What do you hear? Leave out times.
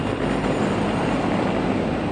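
Formation of military helicopters passing overhead.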